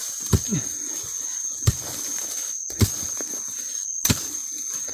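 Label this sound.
digging tool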